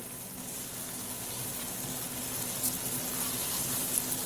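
Chicken and broccoli sizzling in bubbling sauce in a hot wok, a steady hiss that slowly grows louder, with a steady low hum underneath.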